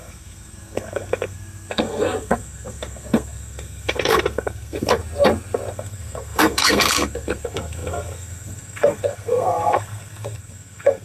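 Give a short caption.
Water splashing and scattered clicks and knocks as a hooked crucian carp is struck and played on a long pole rod.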